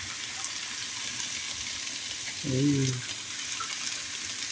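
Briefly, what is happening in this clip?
Broccoli sizzling with a steady hiss in a hot frying pan as the burner is switched off, while it is stirred with silicone-tipped tongs.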